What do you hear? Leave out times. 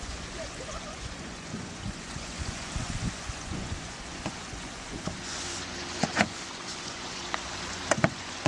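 Shallow sea water sloshing around a sea kayak being launched.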